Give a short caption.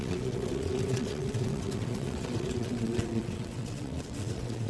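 HO scale model train of loaded ore cars rolling over the track.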